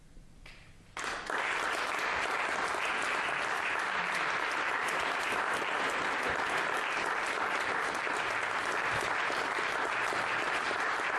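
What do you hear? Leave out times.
Audience applauding. After a brief hush.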